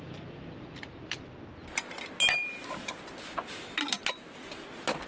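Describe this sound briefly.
Camp dishes and utensils clattering: a string of sharp knocks and clinks.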